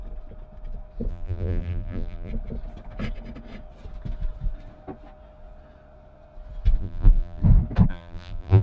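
Handling noise of a drill press spindle quill and its cast-iron head on a workbench: scattered clicks and knocks of metal parts, with louder thumps and rubbing from about six and a half seconds in as a sleeve brushes close past the microphone.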